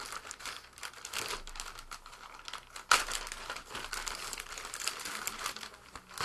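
Thin plastic bag rustling and crinkling as hands rummage in it and pull an item out, with a sharper crackle about three seconds in.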